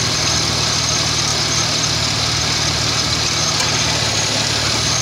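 2002 Ford Ranger engine idling steadily with the hood open, a broad rush of fan and engine-bay noise over a low hum, and a single short click about three and a half seconds in.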